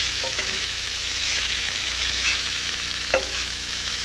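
Sliced carrots, celery and onion sizzling as they sauté in oil in a skillet while being stirred with a spatula, with two light knocks about half a second and three and a half seconds in.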